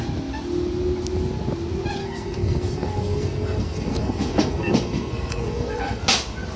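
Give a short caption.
Tobu 10000 series electric train running, with a steady low rumble and scattered clicks of wheels over rail joints.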